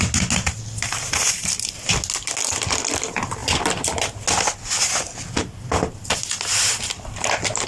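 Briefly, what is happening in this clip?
Fidget toys being handled and set down on a plastic-covered paper sheet: irregular clicks and taps, with bursts of crinkling and rustling.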